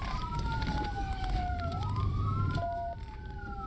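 Police cruiser siren on wail: two tones rise and fall slowly out of step with each other, over the low rumble of the moving cruiser.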